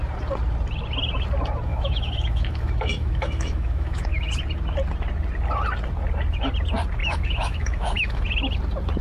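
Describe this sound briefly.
A brood of ducklings peeping continuously in short, repeated high calls as they feed on water spinach (kangkong), with scattered sharp clicks throughout.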